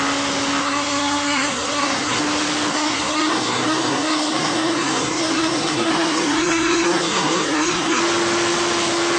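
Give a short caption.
Sport motorcycle engine pulling at very high speed, its note climbing slowly and dipping briefly at a few gear changes, under a loud rush of wind.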